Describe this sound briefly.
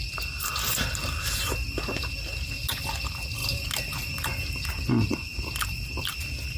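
Close-up chewing of a cooked tarantula: irregular crisp crunches as its legs and body are bitten and chewed, with wet mouth sounds between.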